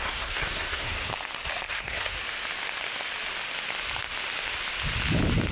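Heavy rain falling on a sugarcane field: a steady hiss with scattered sharp drop hits close by. A low rumble swells on the microphone about five and a half seconds in.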